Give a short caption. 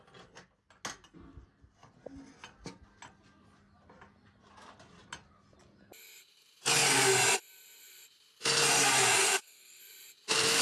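Angle grinder with a thin cutting disc grinding across the teeth of a steel hand file held in a vise.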